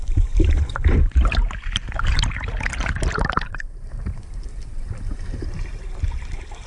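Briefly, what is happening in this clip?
Water noise heard underwater through an action camera's waterproof housing: a low, muffled rumble.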